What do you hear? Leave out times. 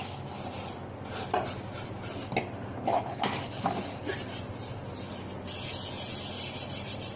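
Metal pots and dishes being scrubbed and handled at a kitchen sink.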